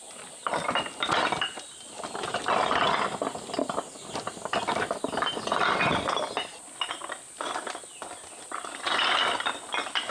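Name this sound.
bricks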